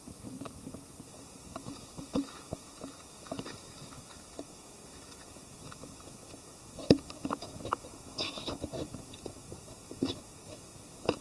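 Irregular clicks and knocks of handling noise on a handheld camera's microphone, with a sharp knock about six and a half seconds in and a few more near the end.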